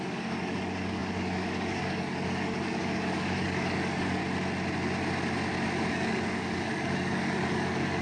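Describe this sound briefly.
Diesel engines of two Rába-Steiger articulated tractors running steadily at low speed as they drive along, a continuous low engine hum.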